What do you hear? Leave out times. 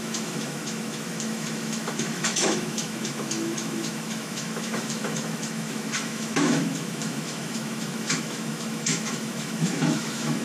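Black & Decker toaster oven's mechanical timer dial ticking steadily after being turned on for a heat test.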